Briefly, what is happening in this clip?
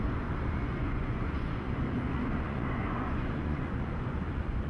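Steady, low outdoor background rumble with no distinct events, picked up by the camera's microphone.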